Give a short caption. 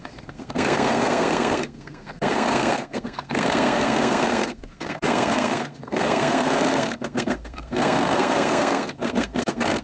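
Simple household electric sewing machine stitching a three-step (dotted) zigzag through lycra and elastic.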